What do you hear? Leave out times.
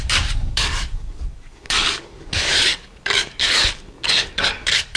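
Steel hand trowel scraping and working wet concrete mix, settling it down into place. Quick, close-packed strokes come first.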